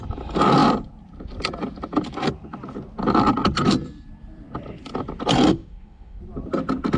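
Via ferrata carabiners clinking and scraping along the steel safety cable as a climber pulls himself up, in several short bursts over a low rumble.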